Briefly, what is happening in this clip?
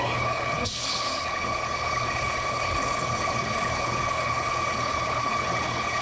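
Metal lathe spindle, driven through a VFD, spinning up.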